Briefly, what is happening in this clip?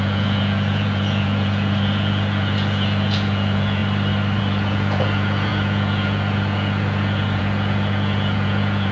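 Steady, unchanging low electric hum with a fainter hiss above it, from the running pumps and filtration of a large aquarium.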